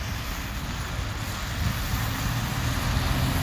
Soundscapes > Urban
A bus passing the recorder in a roundabout. The sound of the bus engine can be heard along with sound of rain. Recorded on a Samsung Galaxy A54 5G. The recording was made during a windy and rainy afternoon in Tampere.
passing, bus, rain